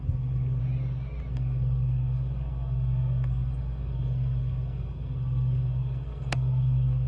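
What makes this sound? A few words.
mounting clip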